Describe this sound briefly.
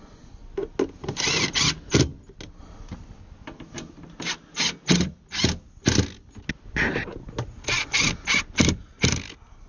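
Hand wrench tightening the hex head screws that hold a steel lockable bin lid to a truck bed floor: irregular clicks and short scraping strokes in bursts with brief pauses.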